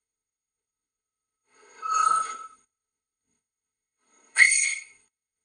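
African grey parrot whistling twice: a wavering call lasting about a second, one and a half seconds in, and a shorter, sharper whistle that sweeps upward near four and a half seconds in.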